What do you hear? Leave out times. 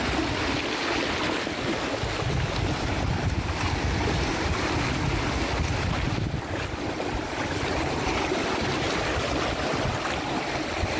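Small sea waves washing and swirling over rocks at the water's edge, a steady rushing surf. Wind buffets the microphone with an uneven low rumble.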